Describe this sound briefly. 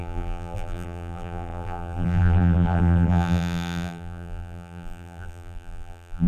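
Scuba regulator breathing underwater.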